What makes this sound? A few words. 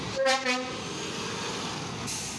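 bus horn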